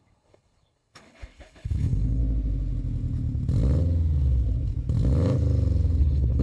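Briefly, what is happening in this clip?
2016 Subaru WRX STI's turbocharged 2.5-litre flat-four running through a COBB titanium cat-back exhaust and 3-inch downpipe.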